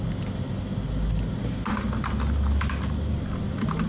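Typing on a computer keyboard: a handful of scattered keystrokes, the sharpest about two seconds in.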